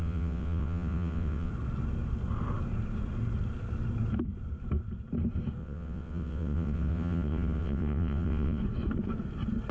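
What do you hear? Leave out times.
Wind buffeting the microphone of a camera on a moving bicycle, a dense rumble that flickers unevenly.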